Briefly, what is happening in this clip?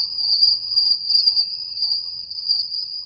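Crickets chirping.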